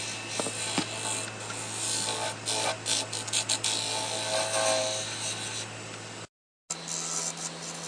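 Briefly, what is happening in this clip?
Wood lathe motor humming steadily while a turning gouge cuts a spinning wood-and-epoxy-resin blank, in irregular stretches of scraping, hissing cuts.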